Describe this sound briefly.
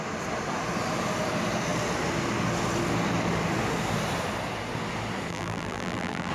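City street traffic: cars and city buses passing.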